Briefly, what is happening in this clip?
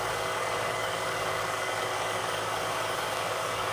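Milling machine spindle driving a drill into aluminium plate: a steady motor whine over a hiss.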